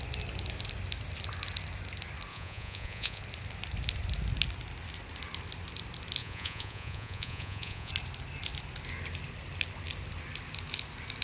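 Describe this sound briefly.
Light rain pattering, a dense irregular ticking of drops, over a low rumble.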